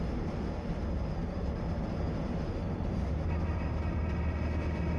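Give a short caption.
Engine and road noise of a converted bus cruising on a motorway, heard from inside the cab.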